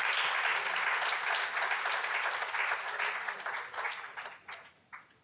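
Audience applauding. The clapping is dense at first, then dies away after about four seconds to a few last claps.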